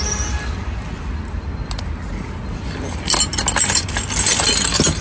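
Metal hand tools clinking and jangling as someone rummages through a soft tool bag, in quick clusters from about three seconds in.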